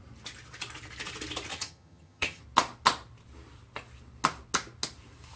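Hands slapping aftershave onto a freshly shaved face and clapping it between the palms: about eight sharp pats spread over three and a half seconds, after a short soft rustle.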